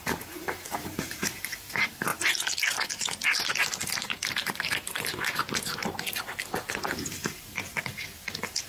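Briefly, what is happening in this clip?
A cat eating raw meat chunks close to the microphone: a quick, wet run of chewing, biting and licking clicks.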